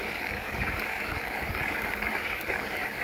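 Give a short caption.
Wind rushing over the microphone while riding a bicycle along a trail.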